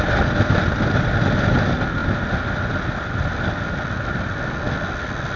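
Kawasaki ER-6f's 650 cc parallel-twin engine running on the road, mixed with wind and road rush, growing gradually quieter.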